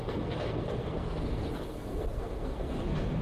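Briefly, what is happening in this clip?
Diesel passenger train heard from the driver's cab, running with a steady low engine drone and wheels clattering over the rails.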